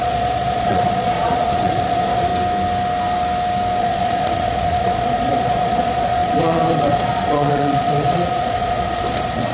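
DC lift-arc TIG welding arc on aluminum, burning with a steady hiss, with a steady high tone running underneath.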